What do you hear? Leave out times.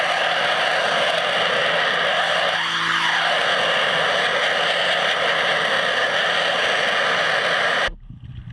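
Underwater pressure-washer jet hissing loudly against a stainless steel intake screen.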